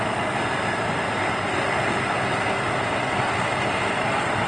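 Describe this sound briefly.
Komatsu PC120-5 hydraulic excavator's diesel engine running steadily under load while it digs and loads soil, with a steady whine over the engine noise.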